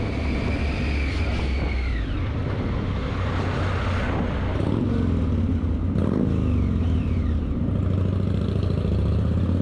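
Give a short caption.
Triumph Tiger motorcycle's three-cylinder engine running steadily under the rider, its pitch rising and falling several times as the throttle opens and closes while filtering through slow traffic.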